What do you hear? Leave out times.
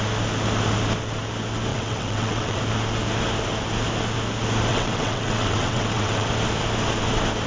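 Electric motor and propeller of a small depron FPV delta wing running in flight: a steady whine that drifts slightly in pitch with throttle over constant airflow rush.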